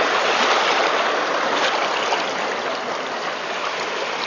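Seawater washing and lapping steadily against the breakwater rocks.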